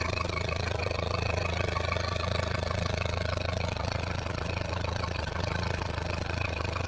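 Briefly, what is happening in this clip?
Mercury 60 hp Big Foot four-stroke outboard idling steadily out of the water, cooled by a garden hose, warming up so the thermostat opens and stabilized fuel runs through it before winterizing.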